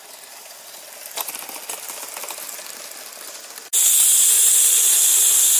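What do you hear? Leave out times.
Gauge 1 live-steam QJ locomotive running.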